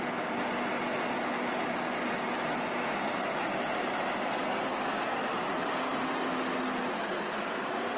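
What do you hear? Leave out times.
Scania N280UB city bus with a compressed-natural-gas engine pulling in, louder as it nears, with a brief high squeal as it comes to a halt.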